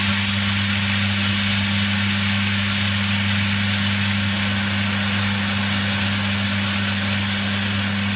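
Pork belly cubes sizzling in a wok as soy sauce is poured in, over a steady low hum.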